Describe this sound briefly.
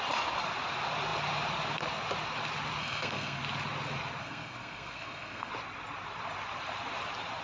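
A few sharp clicks and taps of objects handled on a camp table, with a plastic bag being handled, over a steady wash of background noise.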